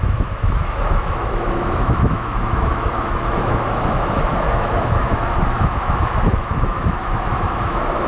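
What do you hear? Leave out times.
Wind buffeting the microphone of a camera held out the side window of a moving Jeep Rubicon, in gusty low rumbles over the steady noise of the driving vehicle.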